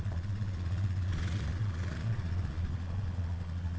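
ATV (quad bike) engine running steadily as a low drone, with a brief hiss about one and a half seconds in.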